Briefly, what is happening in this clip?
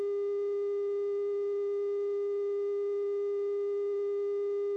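Steady 420 Hz test tone, the bars-and-tone signal a TV station broadcasts after sign-off: a single unbroken pitch held at constant level, with faint overtones.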